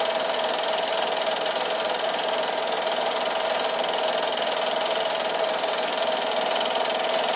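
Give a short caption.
8mm film projector running with a steady mechanical whir and hiss.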